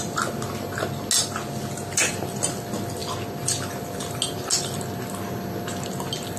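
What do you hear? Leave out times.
Eating sounds: scattered sharp clicks and crunches of fried pakoras, chickpeas and peanuts being chewed and picked off plates, about a dozen irregular ticks over a faint steady hum.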